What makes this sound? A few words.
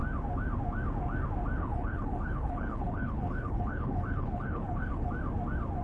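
police siren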